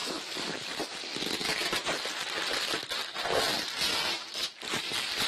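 Clear plastic packing wrap crinkling and crackling loudly as hands pull at it right next to the microphone, in a dense, irregular run of small crackles.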